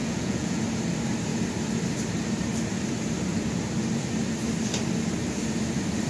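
Steady low rumble of a city bus's engine and running gear heard inside the passenger cabin, with a few faint clicks or rattles.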